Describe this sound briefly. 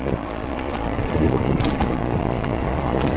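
Beta RR 300 two-stroke enduro motorcycle engine running under a rider.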